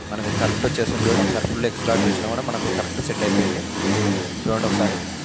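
Bajaj Pulsar 150's single-cylinder four-stroke engine running and being revved over and over with the throttle, rising and falling in waves about once a second.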